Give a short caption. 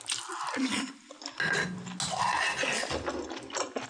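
Close-miked eating sounds: chewing mouthfuls of sundae-gukbap (pork and blood-sausage soup with rice), with many short clicks of wooden spoons against the dishes.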